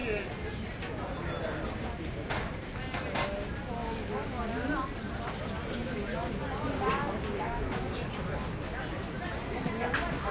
220429 1835 FR FlowerMarket
Flower Market at Nice, France (binaural, please use headset for 3D effects).
The flower market is one of the place you have to visit in Nice. There, you can find flowers, of course, but also vegetables, fruits, perfumes, and many delicious food and traditional products from south-east of France.
Here, I’m walking through the market, to let you hear its typical atmosphere, with sellers, buyers from different countries, and other sounds you would normally hear in a French market.
Recorded in April 2022 with an Olympus LS-P4 and Ohrwurm 3D binaural microphones.
Fade in/out and high pass filter at 60Hz -6dB/oct applied in Audacity.
ambience, atmosphere, binaural, buyers, field-recording, flower-market, France, French, language, market, Nice, outdoor, people, sellers, soundscape, tourists, traditional, typical, vendors, voice